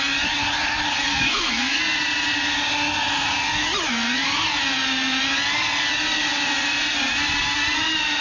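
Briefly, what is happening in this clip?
Cinewhoop FPV drone's electric motors and ducted propellers buzzing steadily, heard through its onboard camera.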